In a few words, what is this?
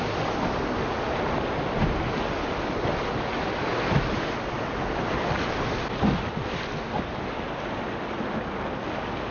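river rapids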